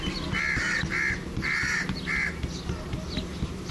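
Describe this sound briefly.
Crows cawing in runs of short, harsh calls, about five or six at a time, with a single call between the runs. Underneath there is a steady low hum and a few light knocks.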